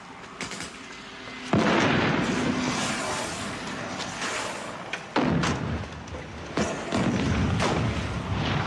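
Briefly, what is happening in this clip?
Battle-scene film sound: a series of shell explosions and gunfire.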